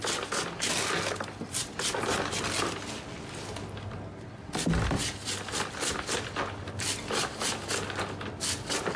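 Kitchen knife slicing through a hand-held bunch of sweet potato leaves and stems in quick crisp cuts, a few a second, pausing briefly near the middle. One sharp knock about four and a half seconds in.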